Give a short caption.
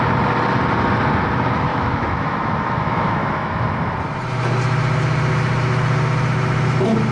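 International service truck towing a loaded lowboy trailer.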